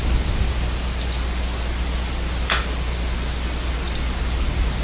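A few faint computer mouse clicks over a low steady hum: a pair about a second in, a single louder click midway, and another pair near the end.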